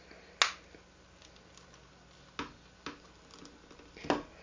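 Small plastic toy doll parts clicking and tapping as hair pieces are pushed onto a mini doll: a few sharp clicks, the loudest about half a second in.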